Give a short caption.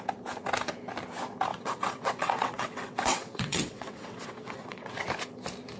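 Scissors cutting open a plastic blister pack and its cardboard backing: a run of sharp snips and plastic crinkles.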